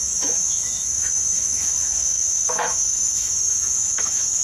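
Steady high-pitched insect drone, with one sharp knock about two and a half seconds in.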